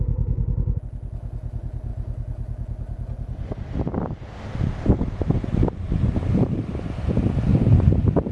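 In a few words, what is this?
motorcycle engine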